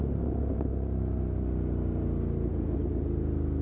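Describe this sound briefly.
Motorcycle engine running steadily while riding.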